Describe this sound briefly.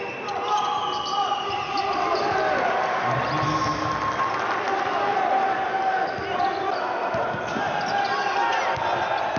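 Basketball game sound on a hardwood court: the ball bouncing over a hum of voices from players and the crowd.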